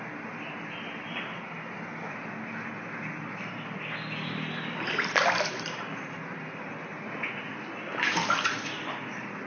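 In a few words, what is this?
floodwater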